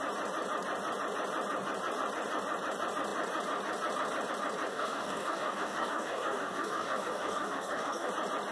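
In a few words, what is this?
diesel engine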